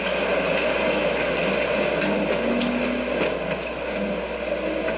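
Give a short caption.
Bass boat motor running steadily at low speed.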